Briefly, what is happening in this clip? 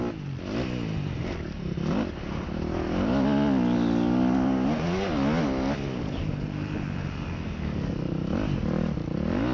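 Motocross dirt bike engine ridden hard around a dirt track, its pitch climbing and dropping over and over as the rider accelerates out of turns and backs off into them.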